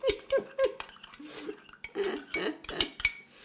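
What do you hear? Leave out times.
Metal spoon scraping and clinking inside a small glass bowl, a quick run of clinks, as the last of the melted butter and sugar water is scraped out into a stand mixer's steel bowl.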